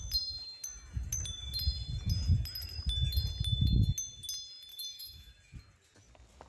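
Wind chimes tinkling, many clear high notes overlapping, over a low rumble of wind on the microphone that swells to its loudest about three and a half seconds in and then stops; the chimes die away about five and a half seconds in.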